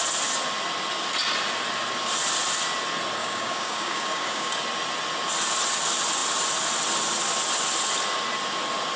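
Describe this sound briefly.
Automatic quilt binding machine running its sewing head: a steady mechanical drone with a constant high whine.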